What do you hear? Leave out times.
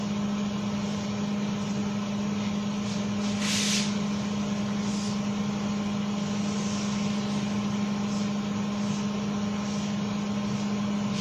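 A steady low hum.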